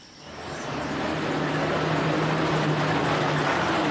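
Engine of a Colombian chiva bus, an old truck with a painted wooden passenger body, running steadily with a low, even hum. It fades in about half a second in and grows louder over the next second.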